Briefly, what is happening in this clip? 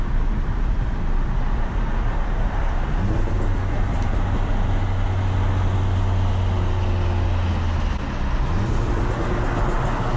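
In-cabin sound of a tuned MK7 Volkswagen GTI's turbocharged 2.0-litre four-cylinder cruising at highway speed: a steady engine drone over tyre and road noise.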